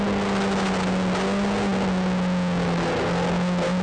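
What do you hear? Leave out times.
Race car engine heard loud from inside the cabin, held at high revs. Its note drops sharply and climbs back again several times.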